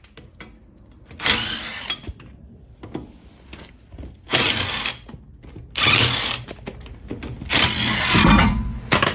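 Ratchet wrench spinning out a car's wheel bolts, in five short bursts with gaps between them.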